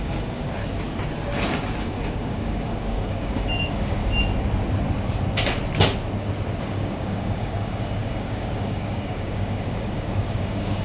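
Steady low rumble and hum of a shop interior, with a few knocks and two short high beeps about three and a half seconds in.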